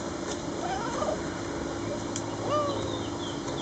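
A cat meowing faintly, twice: a short wavering call about a second in, then a longer call that rises and falls away near three seconds in.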